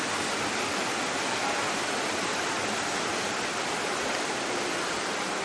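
Whitewater river rapids rushing, a steady even hiss of fast water with no breaks.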